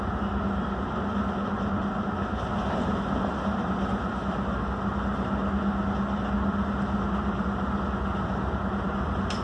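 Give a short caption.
Motor yacht's inboard engines running at low manoeuvring speed, heard inside the helm cabin as a steady drone with a hum just under 200 Hz. A few faint ticks sound over it.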